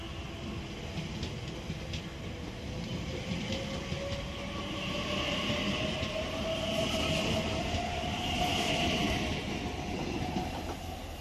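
Elizabeth line Class 345 electric train pulling away from the platform, its traction motors whining in a tone that rises steadily as it gathers speed, over the rumble of the wheels and a hiss.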